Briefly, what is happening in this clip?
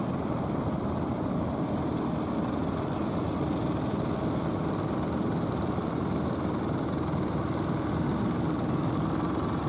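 Engine of a large wooden fishing boat running steadily as the boat motors slowly in: a continuous, even drone with a faint steady hum.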